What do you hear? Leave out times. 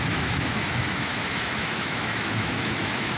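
Very heavy rain pouring down steadily, a dense, even hiss.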